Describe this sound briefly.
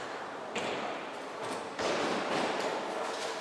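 Bowling alley din.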